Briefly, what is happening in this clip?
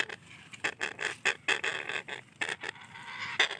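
Red-breasted parakeets giving loud, harsh squawking calls in rapid runs of short notes, with a few brief pauses.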